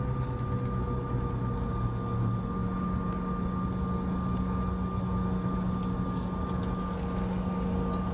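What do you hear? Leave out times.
The CRJ-700's rear-mounted GE CF34-8C turbofans running steadily after touchdown, heard inside the cabin: a loud low hum under a constant high whine.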